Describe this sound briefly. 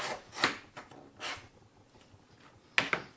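Felt-tip marker scratching in short strokes as it is traced around a mold-box frame onto hardboard, with brief pauses between strokes.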